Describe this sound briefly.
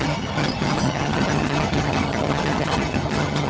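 Indian Railways LHB passenger coaches rolling past, their wheels clicking steadily over the rail joints.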